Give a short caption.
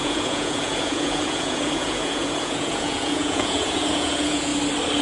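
Steady rushing air and hum of spray-painting in a paint booth.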